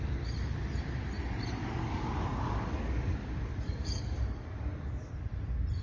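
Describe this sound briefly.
Road traffic going by, cars passing in a steady low rumble.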